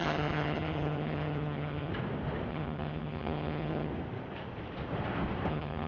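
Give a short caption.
Precision cutting charges going off on the collapsed steel truss of a bridge.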